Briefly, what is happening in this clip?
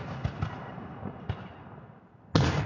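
Aerial firework shells bursting overhead: about eight sharp bangs at irregular spacing, each trailing off into a rolling echo.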